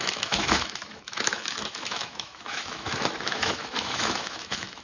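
Clear plastic costume packaging crinkling and rustling as it is handled, in irregular crackles.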